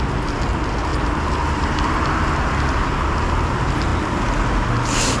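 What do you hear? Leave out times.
City road traffic.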